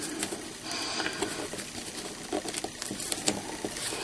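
Ribbon being handled and tied around a marker pen: faint, irregular rustling with scattered light ticks.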